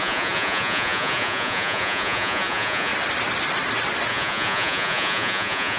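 Steady rushing hiss of a running automatic blow molding machine for acrylic or PC lamp covers, with no distinct strokes or clanks standing out.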